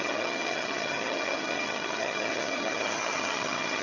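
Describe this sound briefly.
Brazing torch flame hissing steadily as it heats copper refrigerant tubing at a refrigerator's solenoid valve, with a faint steady whistle.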